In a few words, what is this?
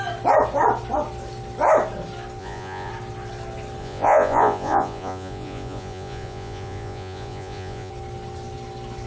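rooster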